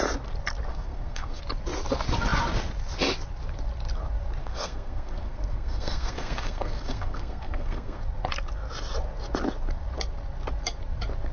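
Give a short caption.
Close-miked eating: a person chewing and biting pork and noodles, with many sharp, wet mouth clicks.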